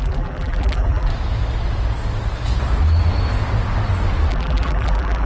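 Steady street traffic noise: a deep rumble under an even hiss, with a couple of brief high-pitched tones.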